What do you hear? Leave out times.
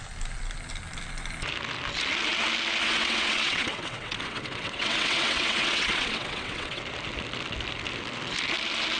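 Battery-powered TrackMaster toy train engines whirring along plastic track, their small motors and gears buzzing.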